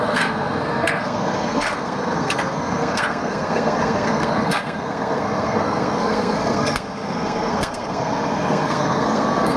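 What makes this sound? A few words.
metal tapping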